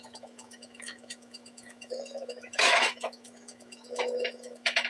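Frying pan set down on a gas stove's burner grate with one sharp clink about three seconds in, among light taps and scrapes of a silicone spatula against the pan.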